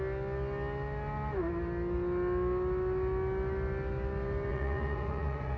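Porsche 911 GT3 RS naturally aspirated 4.0-litre flat-six, with an aftermarket exhaust and tuned software, at full throttle, heard from inside the cabin. The engine note climbs steadily with road speed. A quick PDK upshift from third to fourth about a second in drops the pitch, and it climbs again.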